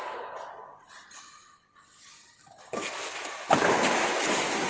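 Badminton spectators shouting and cheering. A burst at the start fades within a second, and the crowd breaks out again about three seconds in, getting louder a moment later.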